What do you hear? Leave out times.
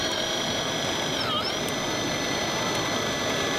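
Hydraulic pump of an RC Volvo EC480D model excavator whining steadily and high as it digs and swings.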